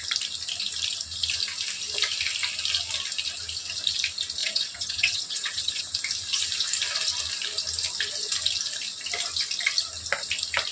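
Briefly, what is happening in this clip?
Battered chicken pakoras deep-frying in hot oil in a metal kadhai: a steady sizzle with fine crackling.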